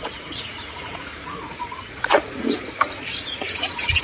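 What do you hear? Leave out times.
Many small birds chirping and twittering in quick high runs almost without pause, with a few short clicks.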